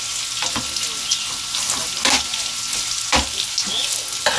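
Fish frying in a pan with a faint, steady sizzle, while a kitchen knife knocks sharply on a cutting board four times as a lime is cut. The second knock, a little over two seconds in, is the loudest.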